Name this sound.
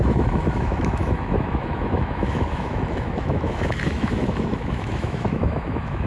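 wind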